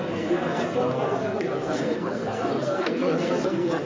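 Background chatter: several people talking at once, with no single voice standing out.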